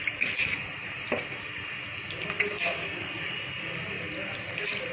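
Soaked rice being added to a pot of cooking water and peas: four short wet splashes and slops, spread a second or two apart.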